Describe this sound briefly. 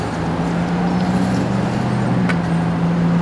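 A motor vehicle engine humming low over steady outdoor noise.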